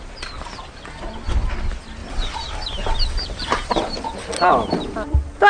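Domestic chickens clucking in a yard, with a quick run of short high chirps about halfway through.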